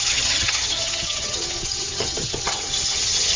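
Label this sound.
frying onions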